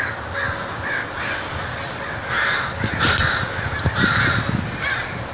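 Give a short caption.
A large flock of American crows cawing overhead as they gather to roost, with many overlapping caws in irregular clusters.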